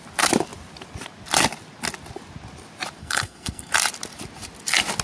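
Pine bark being pried and torn off a stump, cracking sharply about five times.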